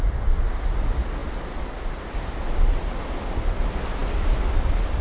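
Ocean surf breaking and washing up a sandy beach, a continuous rushing wash that swells and eases. Wind rumbles on the microphone underneath.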